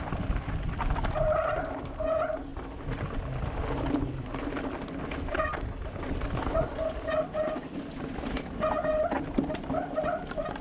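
A mountain bike descending a dusty, rocky trail: tyres crunching over dirt and stones and the bike rattling over the bumps, with wind rushing over the helmet-mounted microphone. A short buzzing tone comes and goes again and again.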